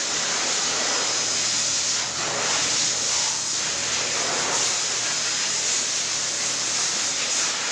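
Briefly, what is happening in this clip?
Steady, loud rushing air noise with a faint high whine and a low hum, as from a running electric blower.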